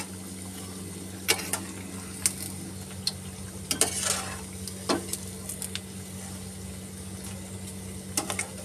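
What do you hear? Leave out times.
Bread rolls deep-frying in oil on a low flame: a gentle, steady sizzle with irregular pops and crackles, and the clicks of a slotted steel spatula against the pan, over a steady low hum.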